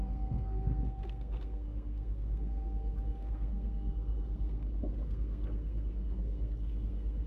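Passenger catamaran's engines running steadily while moored alongside the quay: a constant low drone with a steady hum of several even tones above it.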